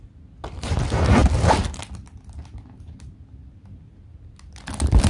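Rustling and crinkling of a diamond painting canvas and its plastic cover film being handled, in two stretches: one about half a second in and a louder one near the end.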